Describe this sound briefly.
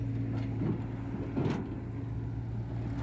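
Heavy diesel engine running at a steady idle.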